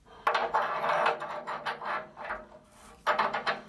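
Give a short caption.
Brass plumbing fitting (an automatic air vent on a T-piece) being handled and threaded onto the boiler's threaded stub, with rasping, scraping metal-on-metal sounds.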